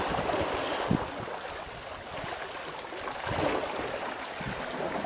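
Black Sea waves washing against a rocky shore, swelling and ebbing twice, with wind noise on the microphone and a couple of short low knocks.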